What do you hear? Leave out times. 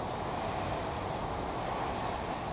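Coal tit singing.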